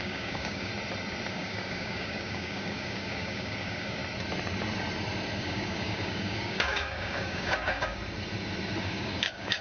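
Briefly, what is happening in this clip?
Steady hiss of a gas camping burner's flame under a pot.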